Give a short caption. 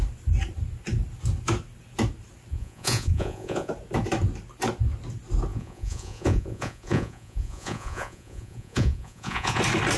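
Irregular clicks, taps and scrapes of a gloved hand working a breaker's white neutral wire into a terminal on the neutral bus bar of a metal electrical panel.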